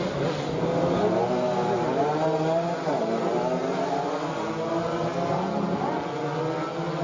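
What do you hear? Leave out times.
Several two-stroke 116 cc underbone (moped-style) racing motorcycles revving hard as they race through the corner and pass. Their overlapping engine notes rise and fall as the riders shift and accelerate.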